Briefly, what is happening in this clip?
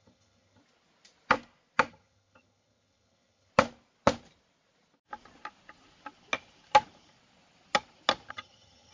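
Bamboo being chopped with a hand tool: irregular sharp strikes, single and in quick pairs with pauses between.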